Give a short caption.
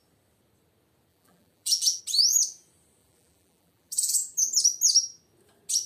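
Female kolibri wulung (a sunbird) calling: about a dozen short bursts of rapid, high-pitched twittering chirps, separated by brief silent pauses.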